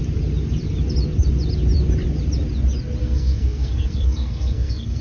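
Wind rumbling on the microphone, with a small bird singing a run of short, high chirps that each fall in pitch, from about a second in until near the end. A single low bump about one and a half seconds in.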